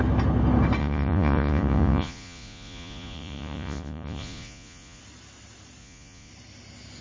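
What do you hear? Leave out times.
Plymouth diesel switcher engine running as it hauls a caboose past, growing louder as it approaches, along with the train's passing rumble. After a sudden change, a steady hiss falling slightly in pitch, like air from the train's brakes.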